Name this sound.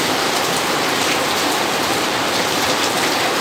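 rain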